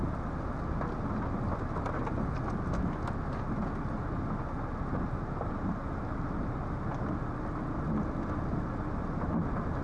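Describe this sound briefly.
Steady low rumble of storm wind on the microphone.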